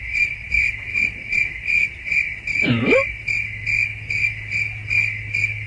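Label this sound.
cricket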